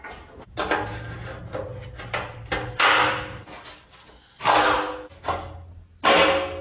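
Sharp plastic clicks and knocks as parking sensors are pressed and snapped into a plastic bumper cover, four loud ones with short ringing between smaller taps and handling sounds.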